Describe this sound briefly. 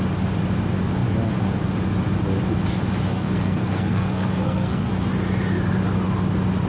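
A steady low hum over outdoor background hiss.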